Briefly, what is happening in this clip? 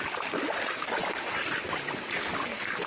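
Shallow, clear stream running and babbling over stones, with scattered footsteps on the rocky bank.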